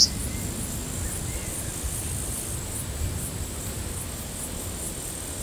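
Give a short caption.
Insects trilling.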